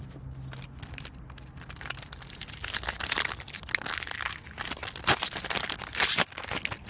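Plastic-foil wrapper of a football trading card pack crinkling loudly as it is handled and torn open. It starts about one and a half seconds in, is loudest toward the end, then stops.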